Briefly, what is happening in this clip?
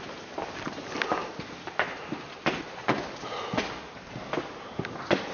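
Footsteps of several people walking up a cave path and steps: irregular scuffs and taps, with faint voices in the background.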